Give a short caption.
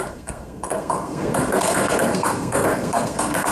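Table tennis rally: a celluloid ball clicking in quick succession off rubber-covered bats and the table top.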